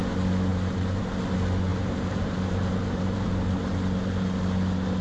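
Small motorboat's engine running steadily under way, a constant low hum over a rush of noise.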